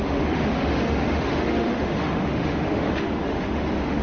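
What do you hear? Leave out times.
A Delaware-Lackawanna six-axle diesel locomotive approaches and passes.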